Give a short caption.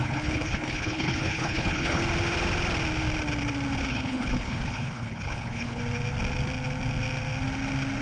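On-board sound of a Legends race car's Yamaha 1250 cc four-cylinder motorcycle engine at racing speed. Its pitch climbs steadily under full throttle.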